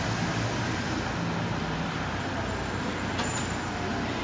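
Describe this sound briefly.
Street traffic noise: a passing vehicle's steady hiss slowly fading away.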